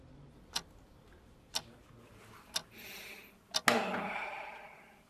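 A clock ticking once a second through a silence. Just after the fourth tick comes a louder click with a hiss that fades away over a second or so.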